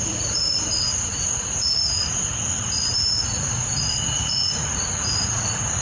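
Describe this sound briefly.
Insects chirping.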